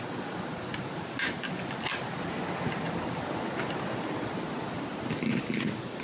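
Plastic toy tools being handled and knocked together: a few sharp clacks, the loudest about a second in, then a quick cluster of clacks near the end.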